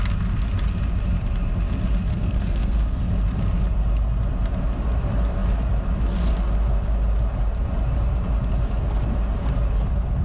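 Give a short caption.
Steady low rumble of wind buffeting the microphone, mixed with tyre noise from a road bicycle rolling at speed on a rough country road.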